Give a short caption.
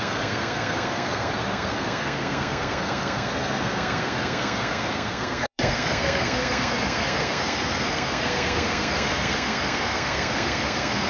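Heavy rain pouring down steadily in an even, unbroken hiss.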